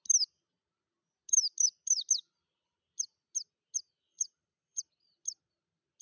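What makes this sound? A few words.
white-eye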